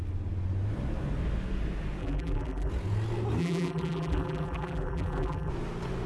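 Jeep Cherokee XJ's engine running as it crawls along the trail, its pitch stepping up with the throttle about a second in and again about three seconds in. There is a brief rise and fall in pitch about three and a half seconds in.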